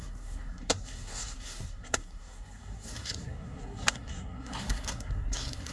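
Steady low rumble inside a car, with scattered sharp clicks and short crackles from things being handled close to the microphone.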